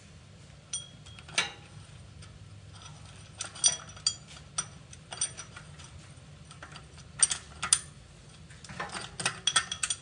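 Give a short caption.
Small metal parts clinking and tapping as the sprocket's bolts and nuts are handled and fitted at the bicycle's rear hub.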